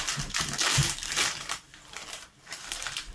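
Plastic packaging of a vacuum storage bag crinkling and rustling as it is handled and unwrapped, in irregular bursts, loudest about half a second in, with a short lull past the middle.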